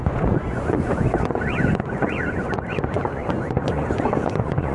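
Fireworks display: a rapid, irregular series of bangs and cracks from bursting shells over a continuous rumble, with a brief warbling whistle about two seconds in.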